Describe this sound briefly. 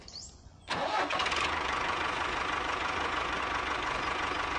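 Tractor engine idling steadily.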